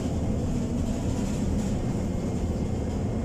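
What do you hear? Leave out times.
Scania OmniCity 12-metre diesel city bus under way, heard from inside the passenger cabin: a steady engine drone with road rumble, the engine cooling fan running.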